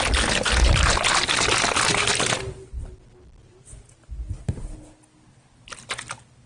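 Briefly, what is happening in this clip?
Close rustling and handling noise.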